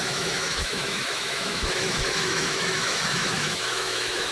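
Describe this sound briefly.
Milling machine running with an end mill cutting a slot in a metal workpiece: a steady motor and spindle tone under the cutting noise. A few short low thumps are heard.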